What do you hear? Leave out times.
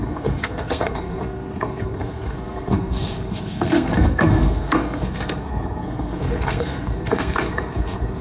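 Letterpress platen press with a foil-stamping roll running.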